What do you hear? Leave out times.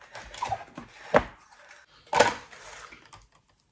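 Light clicks and taps from a small glass perfume bottle and its cardboard gift box being handled.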